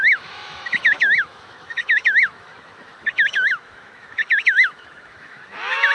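Emperor penguin chick giving its high, wavering whistled begging call in bursts of two or three notes, about once a second. Near the end an adult emperor penguin answers with one longer, lower and fuller call.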